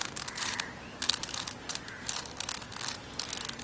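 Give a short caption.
Stickerless plastic 3x3 Rubik's cube being turned by hand: quick, irregular clicking and clacking as its layers are rotated.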